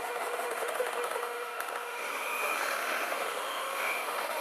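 Electric hand mixer running, its beaters whirring through a bowl of thick peanut butter frosting. The motor's steady whine shifts a little about two seconds in.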